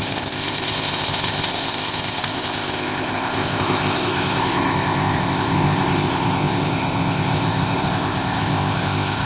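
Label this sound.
combine harvester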